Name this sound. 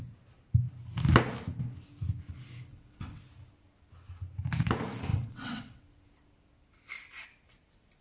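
baking paper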